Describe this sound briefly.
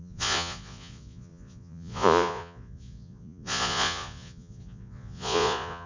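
Gravel and stones rattling into a bucket as they are scooped from a pile.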